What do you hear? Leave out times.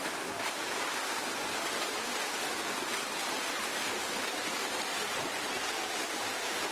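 Several swimmers doing butterfly, their strokes making a steady churning and splashing of pool water, echoing in an indoor pool hall.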